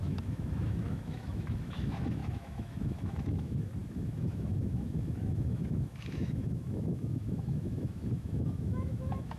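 Wind buffeting the camcorder microphone: an irregular, gusting low rumble, with faint voices in the background.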